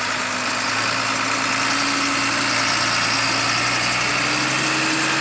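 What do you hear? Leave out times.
New Holland TS6.125 tractor's diesel engine idling.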